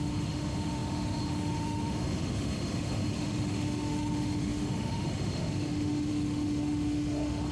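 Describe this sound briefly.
Plastics extrusion line running in a factory workshop: a steady machine rush from motors and fans with a constant hum that drops out briefly a few times.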